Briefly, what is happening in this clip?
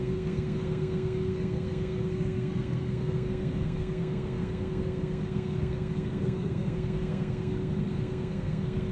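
Steady low rumble and hum inside an Airbus A320-200's passenger cabin.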